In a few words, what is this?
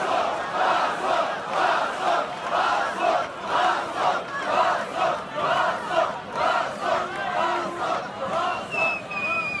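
crowd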